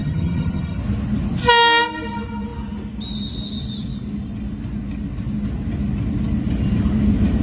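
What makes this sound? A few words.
diesel locomotive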